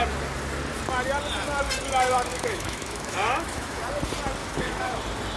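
Indistinct voices talking in short phrases, over a low rumble of street traffic.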